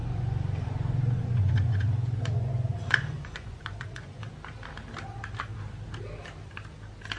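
Irregular small plastic clicks and taps as a computer mouse's plastic shell is handled and fitted back onto its base, with one sharper snap about three seconds in.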